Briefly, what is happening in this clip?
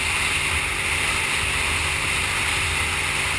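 Sport motorcycle engine at riding speed, heard from the bike with wind rushing over the microphone.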